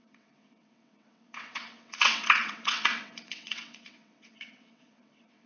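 Shell of a whole boiled blue crab being cracked and pulled apart by hand: a run of crackling snaps and crunches that starts about one and a half seconds in, is loudest a little after two seconds, and dies away by about five seconds.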